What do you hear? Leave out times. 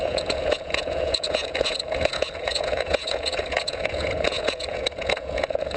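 Mountain bike ridden fast down a dirt trail: a steady rush of wind and tyre noise with constant rattling from the bike over bumps.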